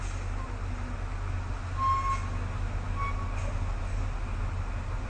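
Steady low rumble, with a couple of faint short tones about two and three seconds in.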